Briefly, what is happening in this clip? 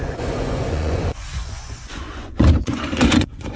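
Electric motors of a NIO ES8's power-operated interior features whirring in a series of short runs, with clicks and knocks between them.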